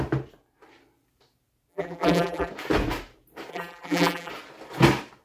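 Clear plastic parts-organizer trays of a Hart stackable toolbox being handled: a short plastic clatter as a tray is set back in its slot, a pause, then a run of plastic knocks and scrapes as the next tray is lifted and pulled out of its bin.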